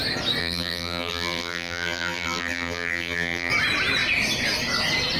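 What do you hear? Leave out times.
White-rumped shamas singing at once, a dense overlap of fast whistled phrases and rapid trills.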